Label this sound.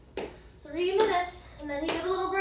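footsteps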